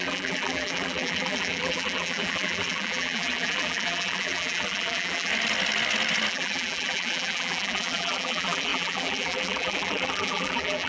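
Small DC motor, run from a 9-volt battery held to its terminals, whirring as it spins a large steel ball bearing through a plastic pulley. The whir builds to its loudest about two-thirds of the way in, then eases off near the end once the battery is taken away.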